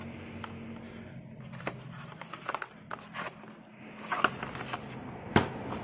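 A Hot Wheels blister-pack card being handled: light plastic and cardboard clicks, crinkles and scrapes, with a sharper tap near the end as the card is set down on a glass counter.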